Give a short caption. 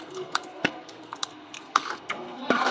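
Metal spoon scraping thick custard out of a dish into a bowl, with light clinks of metal on the dish.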